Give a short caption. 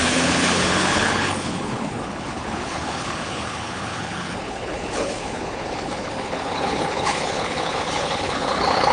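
Heavy diesel trucks, one a Mack tractor pulling a waste trailer, running and driving past with a drone of engine and tyre noise.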